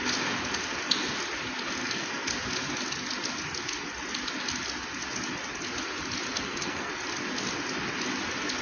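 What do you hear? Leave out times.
Steady rain falling: an even hiss scattered with many small drop ticks.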